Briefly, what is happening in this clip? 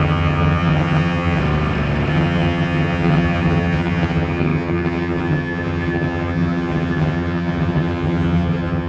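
Ski-Doo Tundra snowmobile engine running steadily as it drives through snow, its pitch shifting up and down with the throttle.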